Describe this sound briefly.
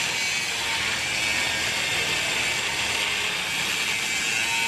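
Electric angle grinder with a thin cut-off disc cutting and grinding steel plate: a steady, high, hissing grind, with the motor's whine dipping and rising in pitch as the disc is pressed into the metal.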